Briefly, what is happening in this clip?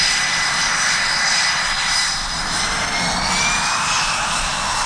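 A Boeing EA-18G Growler's twin General Electric F414 turbofan engines running at taxi power: a steady high whine over a rushing hiss.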